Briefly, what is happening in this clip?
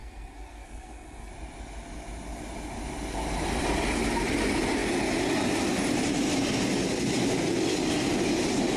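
PKP class ST44 (M62-type) diesel locomotive hauling a freight train.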